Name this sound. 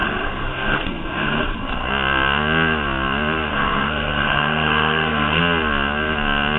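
dirt bike engine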